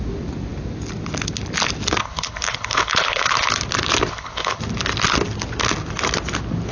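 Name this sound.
plastic bag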